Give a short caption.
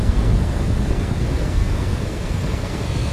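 Ocean surf breaking on a sandy beach, with heavy wind buffeting on the microphone. Waves wash up more loudly a few times.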